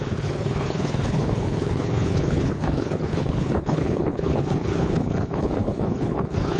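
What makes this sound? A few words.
motorcycle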